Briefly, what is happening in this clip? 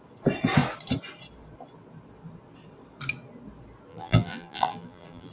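Irregular clinks and knocks of a spoon against a glass food container, a plate and a metal cooking pot as rice and food are packed into the container, with a couple of longer scraping sounds.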